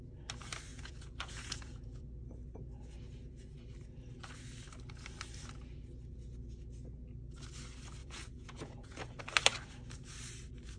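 Paper being handled and torn in several short, rasping bursts, with a few sharp clicks near the end.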